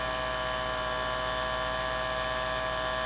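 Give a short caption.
Engine of a small aircraft running steadily, heard through a camera mounted on board, a constant whine over a low rush of air.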